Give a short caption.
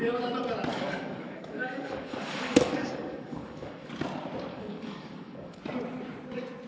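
Soft tennis rally in a large indoor hall.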